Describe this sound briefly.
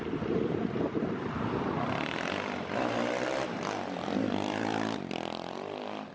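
Honda Today motorcycle with its engine built up to 370 cc, revving up and down as it is ridden along the street.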